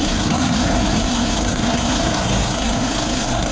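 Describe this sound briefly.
Small engine running steadily under load while the water tank's stand is raised.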